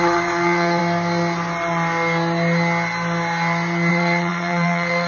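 Stanley SS30 five-inch random orbital sander running on solid wood with a 220-grit silicon carbide disc, the final sanding pass. It comes up to speed right at the start, then runs as a steady hum.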